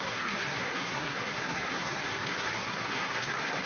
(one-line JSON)
{"title": "E 47th St, New York, NY, USA - Small waterfall in Midtown, NYC", "date": "2022-08-23 13:25:00", "description": "Sounds from a small waterfall next to the Holy Family Roman Catholic Church, Midtown, NYC.", "latitude": "40.75", "longitude": "-73.97", "altitude": "43", "timezone": "America/New_York"}